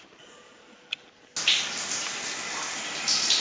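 Two faint clicks, then water running in a shower that starts suddenly about a second in and runs steadily.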